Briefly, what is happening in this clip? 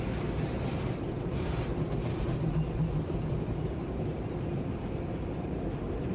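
Automatic tunnel car wash heard from inside the car's cabin: a steady rush of water spray and washing machinery on the car's body and windshield.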